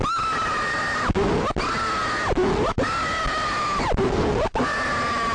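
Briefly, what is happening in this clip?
A person wailing in about five long, high-pitched cries in a row.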